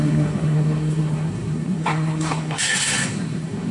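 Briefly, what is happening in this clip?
A few light metallic clinks and a short rattle of hand tools and small parts handled at an opened motorcycle engine, over a steady low hum that slowly fades.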